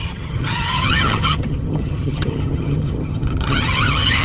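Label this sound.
RC truck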